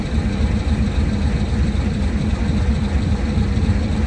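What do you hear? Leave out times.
Narrow-gauge railway diesel engine running steadily at idle, a continuous low drone.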